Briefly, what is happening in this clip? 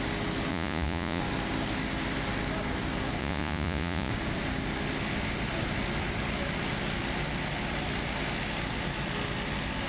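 Fire apparatus engine running steadily, an unbroken drone with a constant low hum.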